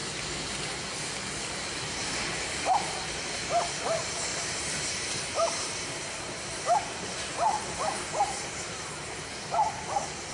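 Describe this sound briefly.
Ol12-7 steam tank locomotive hissing steam as it moves off.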